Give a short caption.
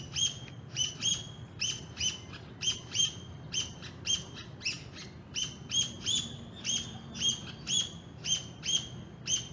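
Squirrels chirping.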